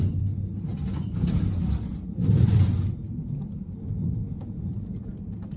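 Otis hydraulic elevator, modernized by Schindler, with the cab in motion: a steady low rumble, with louder rushing surges at the start and again about two seconds in.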